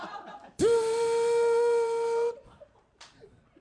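A man's voice imitating a Polaroid camera taking a photo: one steady, high, buzzing hum held for about a second and a half, swooping up at its start.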